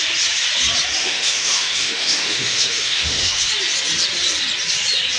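A dense, unbroken chorus of high-pitched chirping and twittering from many birds in zoo aviaries.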